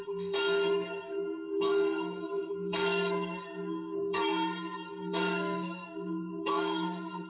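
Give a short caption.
The smallest of a three-bell church peal, believed cast by L. Broili around 1956, swung on its own (rung a distesa) to call to the rosary.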